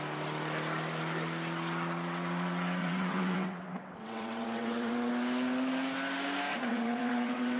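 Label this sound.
race car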